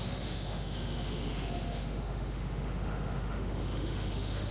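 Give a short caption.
Outdoor promenade ambience: faint, indistinct voices of passers-by over a steady low hum.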